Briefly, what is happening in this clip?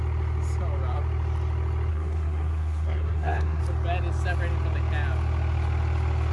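Lifted Dodge Ram pickup's engine idling steadily close by.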